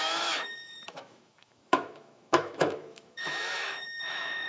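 Cordless drill/driver running twice to drive self-tapping screws into sheet metal: one run ends about half a second in and a second starts about three and a half seconds in, with a couple of sharp clicks in between.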